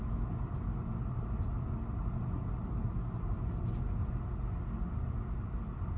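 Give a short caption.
Car driving along a paved country road, heard from inside the cabin: a steady low rumble of tyres on asphalt and the engine.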